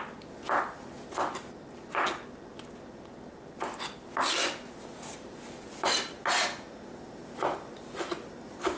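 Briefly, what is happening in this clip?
Chef's knife chopping food on a wooden cutting board.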